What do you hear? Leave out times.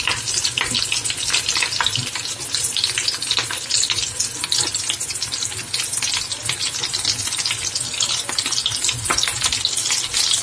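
Egg-coated potato patties (aloo chops) frying in hot oil in a frying pan: a steady sizzle full of small crackling pops, with a few sharper clicks now and then.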